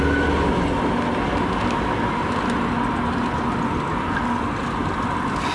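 Steady road and engine noise heard from inside a moving car: an even rumble and hiss with a faint steady tone.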